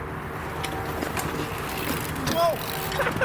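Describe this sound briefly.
A dirt-jump bike and its rider crashing onto the dirt, with several short knocks and clatters.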